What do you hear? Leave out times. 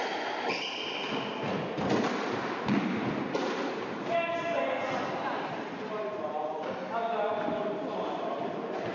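Squash being played on a wooden court: repeated sharp knocks of the ball off rackets and walls, with short high squeaks of shoes on the floor.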